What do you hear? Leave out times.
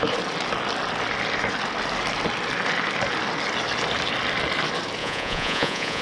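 Thick sweet Coca-Cola sauce with tilapia fillets sizzling and bubbling in a nonstick frying pan, while a nylon spatula stirs through it, with scattered light taps and scrapes against the pan.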